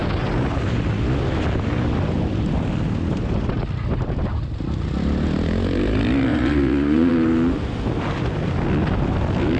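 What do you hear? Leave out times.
Dirt bike engine heard from onboard while racing, revving up and falling back again and again, with a hiss of wind and track noise underneath.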